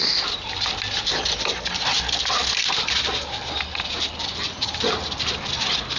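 A dog running laps over bare dry dirt: a quick, irregular patter and scuffing of paws.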